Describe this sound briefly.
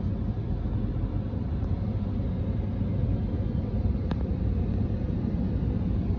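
Steady low rumble of road vehicles, with a city transit bus driving past, heard from inside a car.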